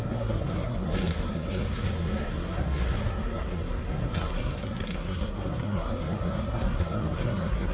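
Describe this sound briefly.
Wind buffeting the microphone of a camera carried on a moving bike, over steady rolling road noise, with a few small clicks scattered through.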